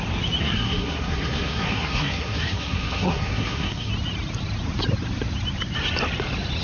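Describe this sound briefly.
Bird chirps and short high trills come and go over a steady low rumble.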